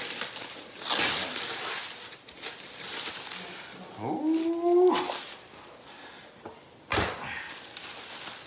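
Plastic wrap rustling and crinkling as it is pulled off a stack of graded comic book slabs. There is a short whining call that rises, holds and falls about halfway through, and a sharp knock near the end.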